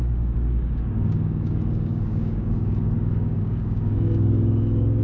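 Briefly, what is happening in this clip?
2021 RAM 1500 TRX's supercharged 6.2-litre Hemi V8 running while the truck is driven.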